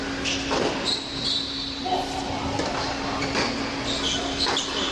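Tennis rally on an indoor hard court: a sharp pop of ball on racquet or court every second or so, with short high sneaker squeaks and a steady low hum.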